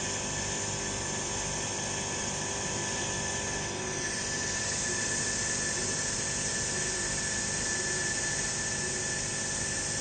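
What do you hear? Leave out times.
A steady high-pitched machine whine over a constant hiss.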